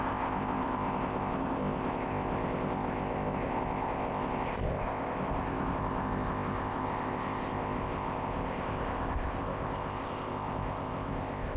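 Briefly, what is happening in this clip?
Steady city road traffic heard from a moving bicycle.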